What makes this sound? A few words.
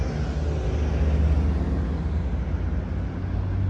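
road traffic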